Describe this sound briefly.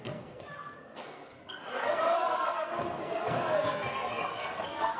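A basketball bouncing on a hardwood gym floor as it is dribbled, among voices calling out almost continuously, echoing in a large sports hall.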